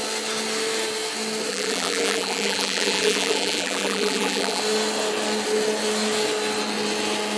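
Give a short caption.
Hand-held immersion blender running steadily with its blade down in a pot of green purée.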